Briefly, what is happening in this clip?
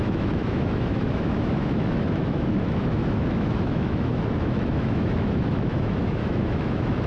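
Two-seater Indy car at racing speed, heard from the open cockpit: a loud, unbroken roar of wind buffeting the microphone mixed with engine and tyre noise.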